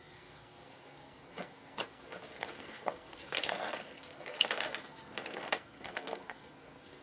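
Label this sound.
rustling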